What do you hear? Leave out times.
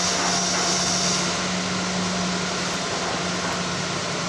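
Diesel engine and hydraulics of an auger piling rig running at a steady pitch while it works a pile bore, with a few faint clicks and knocks.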